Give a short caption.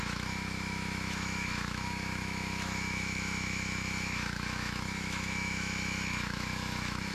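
Pressure washer running steadily while it pumps water into an air compressor tank for a hydrostatic pressure test, bringing the tank up toward 225 PSI.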